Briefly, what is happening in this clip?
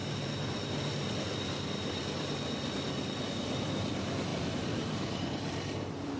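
A passing train: a steady rumble of wheels on rail.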